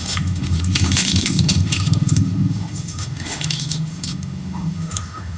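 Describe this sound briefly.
Close-miked chewing and biting of crisp, deep-fried aloo kachoris and potato curry, with wet mouth clicks and crunching.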